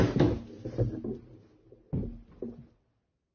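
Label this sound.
jigsaw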